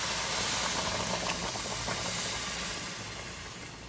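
Water poured from a kettle into a hot aluminium pot of fried cracked-corn grits and pork sausage, a faint steady hiss that fades away toward the end. This is the liquid going in to start the grits cooking.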